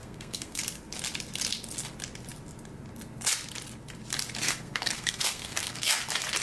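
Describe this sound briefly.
Plastic-foil wrapper of a trading card pack being torn open and crumpled.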